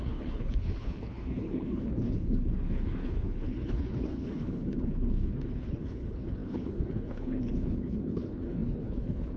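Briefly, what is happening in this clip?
Steady low rumble of a fishing boat's engine, with wind buffeting the microphone.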